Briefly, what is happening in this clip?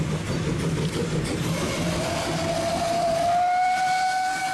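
Steam locomotive's whistle.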